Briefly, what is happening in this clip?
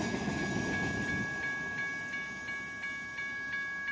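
Freight train rolling through a grade crossing: steel wheels rumbling and clacking over the rails while the crossing's warning bell rings steadily.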